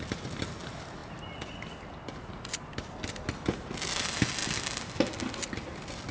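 Fireworks going off: scattered sharp pops and crackles, with a brief hiss about three and a half seconds in as a shell goes up.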